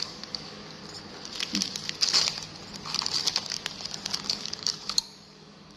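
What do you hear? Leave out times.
Light crackling and rustling in several short, irregular spells, with scattered small clicks: close handling noises of packaging, cups or straws.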